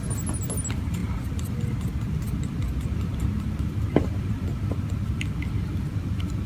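Wooden coffee stirrer mixing epoxy inside a wooden brush handle: scattered light ticks and taps, with one sharper click about three and a half seconds in, over a steady low rumble.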